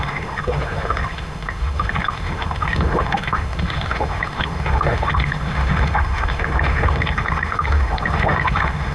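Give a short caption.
Kayak paddle strokes dipping into calm water, with splashing and water dripping off the blades.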